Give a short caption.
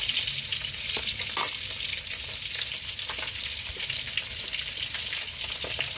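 Whole small river fish frying in hot oil in a metal wok.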